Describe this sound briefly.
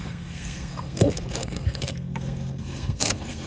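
Close handling noise.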